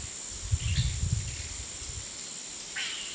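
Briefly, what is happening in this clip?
Woodland ambience: a steady high-pitched insect drone.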